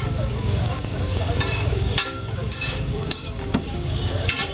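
An egg-and-bread omelette sizzling in butter on a large flat griddle, with a metal spatula scraping and knocking against the griddle several times.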